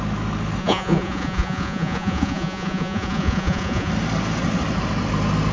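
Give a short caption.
JCB 3DX backhoe loader's diesel engine running steadily as the machine drives along the bank.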